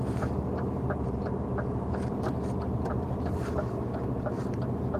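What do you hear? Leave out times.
Truck engine running steadily under way on the highway, a constant low drone.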